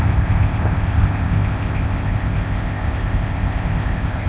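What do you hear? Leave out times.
Peterbilt semi tractor's diesel engine running with a steady, low rumble as the truck rolls slowly past.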